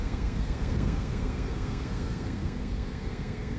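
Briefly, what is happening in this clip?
Kawasaki Ninja sport bike's engine accelerating.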